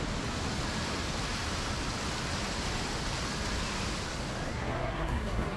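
Waterfall in heavy flow: a loud, steady rush of falling water and spray close by.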